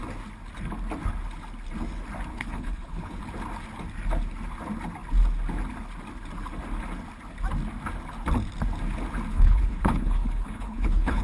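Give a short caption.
Paddlers in a six-person outrigger canoe stroking through the water: repeated splashes of paddle blades entering and pulling through the water, over a low rumble of wind on the microphone.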